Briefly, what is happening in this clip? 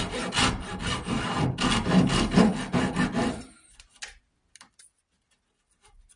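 A flat hand file rasping across red oak in quick, repeated push strokes.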